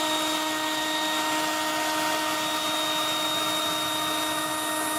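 Wood-gas system running steadily: an even motor whine, typical of the blower that draws the gas through the gasifier and scrubber to be flared off, over a rushing hiss.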